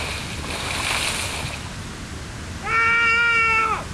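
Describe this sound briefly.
A soft hiss like television static.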